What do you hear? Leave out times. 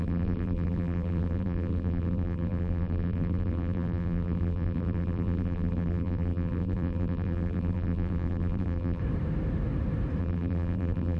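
Steady cabin noise of an Airbus A320-214 during the climb after takeoff: a low roar of its CFM56-5B turbofan engines and airflow, with a few faint steady hums over it.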